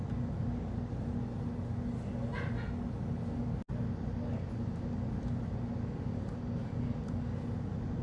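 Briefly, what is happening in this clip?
Steady low hum of restaurant background noise.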